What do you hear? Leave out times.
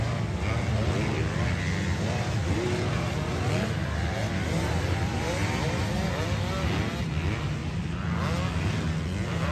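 Several motocross dirt bikes running around the track together, their engines revving up and down through the turns and jumps.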